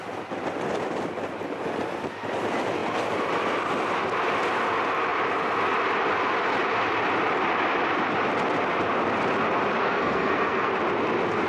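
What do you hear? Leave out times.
Boeing 777's twin jet engines at take-off power during the take-off roll on a wet runway.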